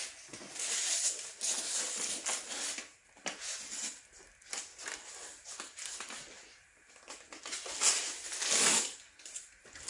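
Plastic wrap crinkling and rustling as a foam packing block wrapped in plastic is handled, in irregular bursts, with a louder swish about eight and a half seconds in.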